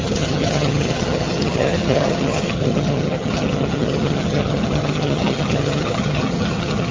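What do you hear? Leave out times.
Indistinct voices over a steady, loud background din, with no clear words and no single event standing out.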